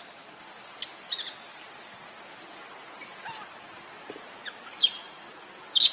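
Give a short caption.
Wild birds calling: a few sharp chirps that sweep down in pitch.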